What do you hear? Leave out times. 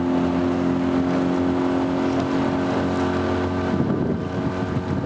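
Outboard motor of a small boat running steadily.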